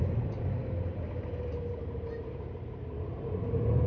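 Cummins L9 diesel engine and drivetrain of a 2019 New Flyer XD40 bus, heard from inside the cabin while under way: a low rumble with a whine that climbs in pitch, eases off, and climbs again near the end as the bus pulls away.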